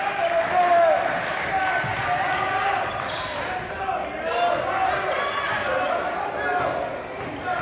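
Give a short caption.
A basketball dribbled and bouncing on a hardwood gym floor, under steady spectator chatter and calls that echo through the hall.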